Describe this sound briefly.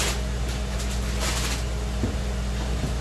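A plastic bag of celery crinkling.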